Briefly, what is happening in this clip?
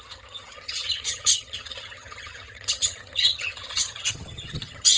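A small flock of budgerigars chirping and chattering, with a constant stream of short, high chirps and squawks. A few brief low rumbles come and go underneath.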